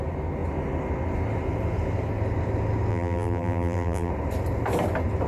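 A vehicle engine idling, a steady low rumble that swells slightly in the middle. Near the end comes a short clatter, the loudest sound.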